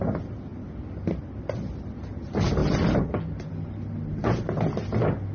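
Stiff paper shopping bag rustling and scraping as it is lifted and slid off a rigid cardboard gift box. There is one loud swish about two and a half seconds in and a quick cluster of rustles a little before the end.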